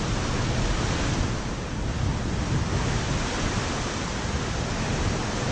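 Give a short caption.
Steady rushing wind on the microphone over the wash of water moving around a bridge footing.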